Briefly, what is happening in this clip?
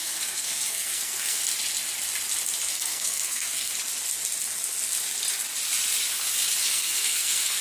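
Heavy rain falling steadily on tile roofs and paving, an even hiss.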